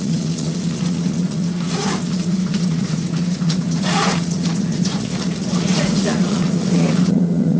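A steady low hum, with faint, brief voices about two and four seconds in.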